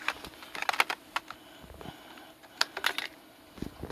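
Irregular light clicks and taps coming in small clusters, a few near the start, a quick run about a second in and another near three seconds, over faint room tone.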